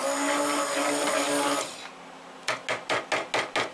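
Stick blender running in a bucket of cold-process soap batter for about two seconds, blending in the yellow mica colour, then stopping. After a short pause, a quick run of about eight sharp taps as the blender shaft is knocked against the bucket rim.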